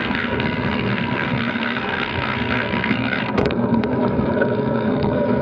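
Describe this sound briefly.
Steady wind rush and tyre noise from a road bike ridden at about 24 mph, picked up by a camera mounted on the bike.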